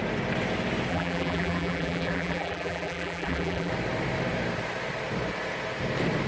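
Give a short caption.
Engine of a cable-ploughing rig running steadily under load as the plough draws plastic pipe into the ground.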